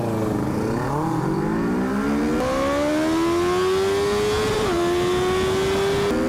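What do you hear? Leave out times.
Honda CBR650R inline-four with an Austin Racing slip-on exhaust.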